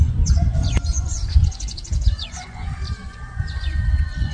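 Chickens and small birds calling in the background: scattered chirps, and a rooster crowing in one long held call from about two and a half seconds in, over a low rumble.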